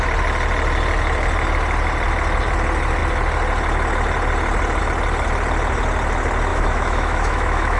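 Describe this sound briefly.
Heavy tractor-trailer truck's diesel engine idling steadily.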